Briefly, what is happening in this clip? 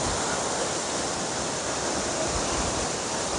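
Tall waterfall swollen by monsoon rain, crashing down a rock face: a loud, steady rush of falling water, with a few short low thuds through it.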